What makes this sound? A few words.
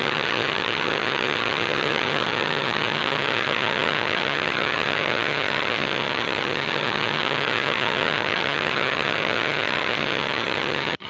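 waterfall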